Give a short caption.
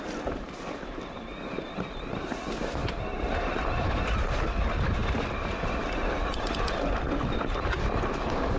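Electric mountain bike climbing over loose stone: tyres crunching and crackling on rocks and the bike rattling, with many scattered sharp clicks.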